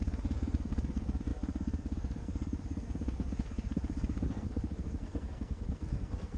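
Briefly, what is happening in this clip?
Dual-sport motorcycle engine running steadily under way, with a rapid firing pulse.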